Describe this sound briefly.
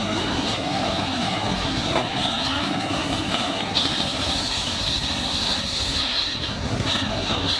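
Engine-driven homemade circular sawmill running steadily, its large blade spinning as trembesi logs are fed through and sawn into rafters.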